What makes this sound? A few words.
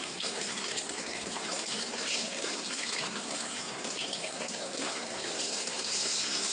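water splashing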